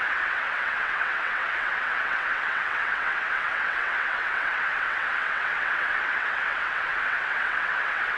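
Steady, even hiss of a fighter cockpit's radio intercom recording, heard in a gap between the pilots' transmissions.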